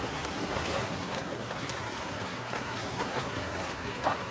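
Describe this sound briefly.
Marina ambience: a steady low engine hum from boats in the harbour, with faint distant voices and scattered light clicks and taps.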